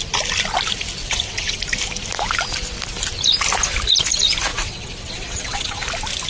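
Water dripping and trickling off a cast net, with small splashes, as the net is hauled out of a pond and gathered in by hand; faint throughout.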